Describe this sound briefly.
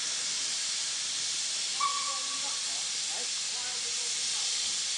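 Steam saddle tank locomotive with a steady hiss of steam while standing.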